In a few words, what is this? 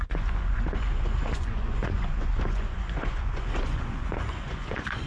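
outdoor ambience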